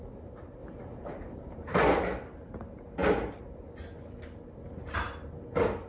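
Sulcata (African spurred) tortoise eating from a plate: four short bites of food, about a second or two apart, the first the loudest.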